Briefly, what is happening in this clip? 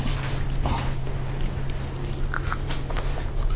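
Soft close-up eating sounds: scattered mouth clicks and smacks as an edamame pod is put to the lips and eaten.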